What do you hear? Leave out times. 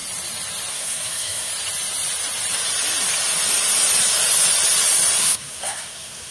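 Chopped saag greens sizzling in hot oil in an iron wok.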